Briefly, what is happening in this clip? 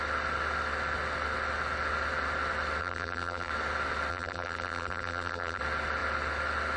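Paramotor engine and propeller running at a constant cruise throttle in level flight: a steady drone with a constant higher tone above it, unchanging throughout.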